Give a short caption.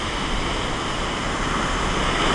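Ocean surf washing up the beach.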